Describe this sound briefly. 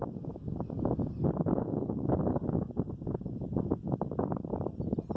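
Wind buffeting the microphone in gusts: a loud, rough low rumble that swells and drops irregularly, with a few brief lulls.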